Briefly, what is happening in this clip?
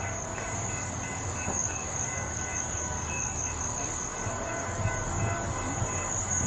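Train rolling past with a steady, continuous rumble.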